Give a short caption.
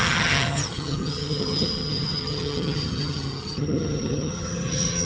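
RC model jet's electric ducted fan whining steadily as the jet flies overhead.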